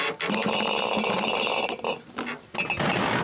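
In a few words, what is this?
poultry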